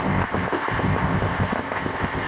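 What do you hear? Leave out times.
Loud wind noise buffeting the microphone of a camera on a road bike moving at about 30 mph. It is a steady rush that wavers in gusts and dips briefly a few times.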